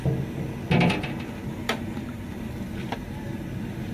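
Metal clatter from cooking: a large metal plate knocking against the rim of a big metal cooking pot as food is scraped off it, and a metal ladle striking the pot. There are three sharp knocks, the loudest about a second in, over a steady low background hum.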